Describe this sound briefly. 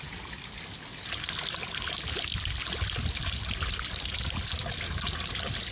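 Spring water pouring from a stone fountain's spout into its basin, a steady trickle, with fresh herbs being rinsed under the stream.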